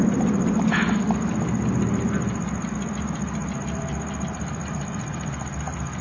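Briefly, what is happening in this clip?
Insects trilling steadily.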